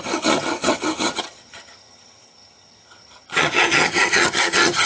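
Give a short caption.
Fine-bladed hand frame saw cutting through limewood clamped in a vise, in quick back-and-forth strokes, sawing the waste corners off a carved wooden chain blank.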